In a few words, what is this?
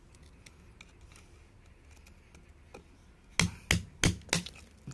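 chisel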